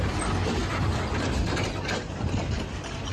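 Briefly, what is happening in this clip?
Heavy traffic on an unpaved, dusty road: a bus and other vehicles rumbling with engine and tyre noise on the dirt and gravel.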